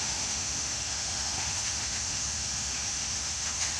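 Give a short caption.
Jeep CJ engine running at low, crawling speed as the Jeep climbs over boulders, under a steady high hiss.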